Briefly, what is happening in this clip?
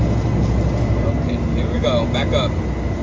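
Semi-truck engine running at low speed under a heavy load, heard from inside the cab as a steady low drone, with a faint steady high whine over it.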